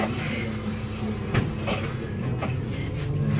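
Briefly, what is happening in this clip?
Solaris Urbino 8.9LE city bus heard from inside: the engine idling, with a few knocks and clunks in the cabin.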